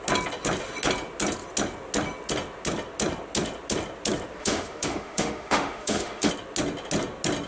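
Stone pestle pounding chopped ginger and green chillies in a stone mortar, a steady run of knocks about three a second.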